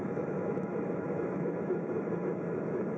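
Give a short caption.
Cabin noise of a Boeing 777-200's GE90 turbofans and airflow during the climb after takeoff, heard from a window seat beside the engine: a steady, even drone with a few faint steady tones above it.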